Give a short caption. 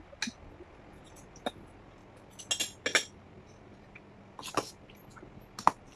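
Metal spoon clinking and scraping against a stainless steel bowl in irregular, sharp clicks.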